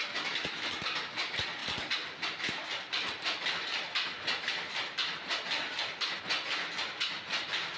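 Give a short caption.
Power loom weaving fine mesh, running steadily.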